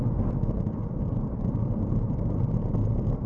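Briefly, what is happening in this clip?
Steady low rumble of wind on the microphone and road noise while riding along a road, with scattered brief clicks and rattles.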